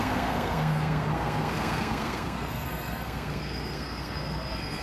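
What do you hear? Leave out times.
Busy restaurant room noise.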